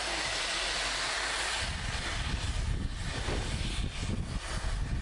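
Steam locomotive pulling away with its train. For about two seconds there is a loud steady hiss of steam from the open cylinder drain cocks; then heavy exhaust beats come in over a low rumble, roughly two to three a second.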